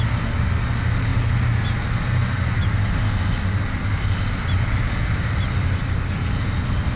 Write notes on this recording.
The other side of the river there mower noise, The sound of the wind moving the leaves, Zoom H6 M/S